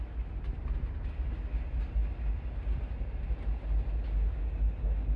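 Steady low rumble of a large passenger ferry's machinery, heard inside the ship, with a few faint clicks.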